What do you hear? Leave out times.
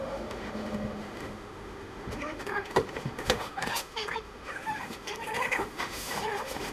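A cardboard shipping box being opened by hand.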